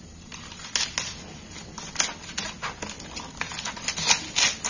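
Raw cauliflower being cut with a knife and broken apart by hand: an irregular run of sharp crackles and snaps from the stalks, leaves and florets, starting about half a second in.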